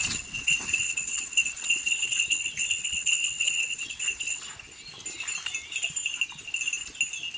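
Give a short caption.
A hunting dog's collar bell jingling continuously as the beagle works through the brush.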